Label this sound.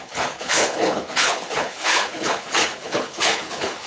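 hand plane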